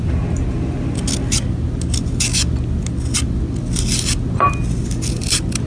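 Carrot being shaved into ribbons over a ceramic bowl: a series of short, high scraping strokes, with one sharp ringing clink against the bowl a little past the middle.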